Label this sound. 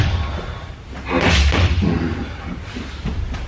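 footsteps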